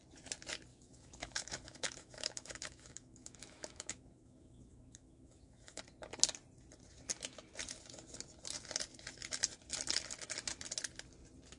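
Thin plastic wrapper of a small toy packet crinkling and tearing in the hands, in bursts of crackle with short pauses between, densest in the second half.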